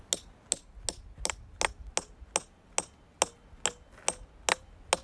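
Steel piton hammer striking a forged-steel lost arrow piton in a rock crack, a steady run of about fifteen sharp metallic blows at roughly two and a half a second. From about halfway on each blow leaves a short ringing note that climbs a little, as the pin bites tighter and becomes hard to drive further.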